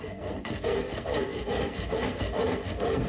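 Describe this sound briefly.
Potato rubbed back and forth on a hand grater: a fast run of rasping strokes that grows louder, holds for a stretch.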